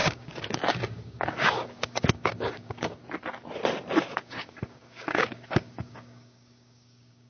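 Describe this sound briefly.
Handling noise on the recording phone.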